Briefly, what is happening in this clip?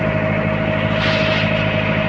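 The engine of a small wooden boat running steadily underway, a constant drone with a steady higher hum over it, and water rushing along the hull from the wake.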